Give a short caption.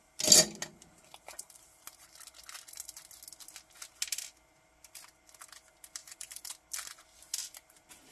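Small plastic bag crinkling as it is cut and worked open.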